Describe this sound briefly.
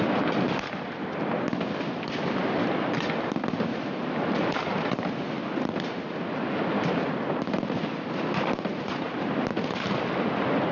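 Aerial fireworks display.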